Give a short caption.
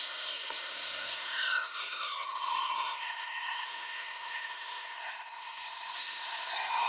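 High-speed rotary tool spinning a carbide cutter, cutting a flat on a small toothed pulley clamped in a lathe chuck.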